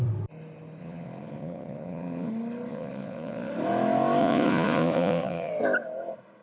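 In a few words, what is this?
car exhaust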